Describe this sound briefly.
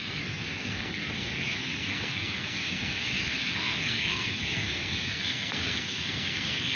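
A large flock of birds calling at once, a dense and steady din of chirps and squeals.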